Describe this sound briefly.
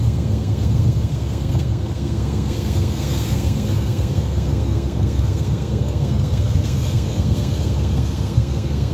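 Car interior while driving on a wet road: a steady low drone of engine and tyre noise, with the engine note shifting now and then as the speed changes.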